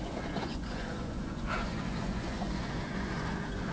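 RC rock crawler's sensored brushless electric motor and gear drive running at slow crawl speed, a steady low hum with a couple of faint clicks from the tires and chassis on rock.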